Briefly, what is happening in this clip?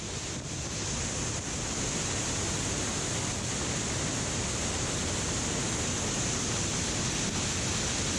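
Waterfall crashing into its plunge pool at close range: a loud, steady rush of falling water.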